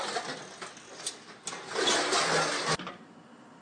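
MC430R hydraulic scrap shear on a mini excavator working scrap metal: the excavator's engine runs under hydraulic load with metal scraping and crunching. It is loudest from about two seconds in, then cuts off suddenly about a second later.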